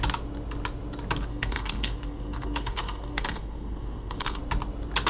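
Typing on a computer keyboard: a quick, irregular run of key clicks as two words are entered, with a louder pair of clicks near the end.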